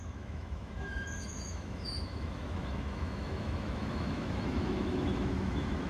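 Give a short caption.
Taiwan Railway EMU300 electric multiple unit approaching and passing.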